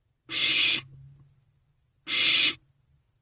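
Barn owl owlets' hissing food-begging calls ('snores'): two harsh hisses about half a second each, nearly two seconds apart.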